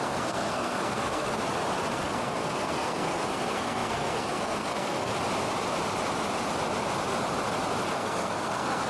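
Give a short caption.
Loud, steady rush of whitewater rapids, crashing water filling the sound without a break.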